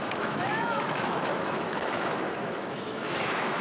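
Ice hockey game sound in an indoor rink: a steady wash of play and crowd noise, with indistinct shouting voices rising and falling about a second in and a few sharp clicks.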